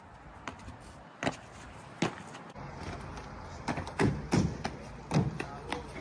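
Trainers landing and hands slapping on walls, paving and a wooden deck as a parkour runner jumps and vaults: a string of sharp thuds and slaps, the loudest few about four and a half seconds in.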